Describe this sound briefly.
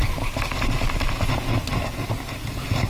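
Low, gusty rumble of wind on a body-worn camera's microphone.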